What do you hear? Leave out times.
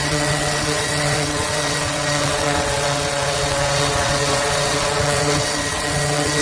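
Electric random orbit sander running steadily while it sands CNC tool-mark ridges off a wooden centerboard, with a rubbing hiss from the pad on the wood.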